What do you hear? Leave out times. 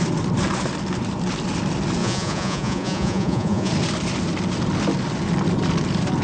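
Aluminium foil being wrapped and pressed down by hand, crinkling and crackling, heaviest through the first two-thirds, over a steady low hum.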